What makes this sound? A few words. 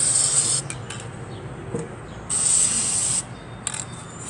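spray paint can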